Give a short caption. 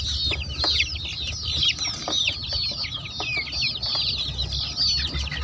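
A large flock of young country chickens (naatu kodi chicks) peeping nonstop, many short, high, falling chirps overlapping into a dense chatter.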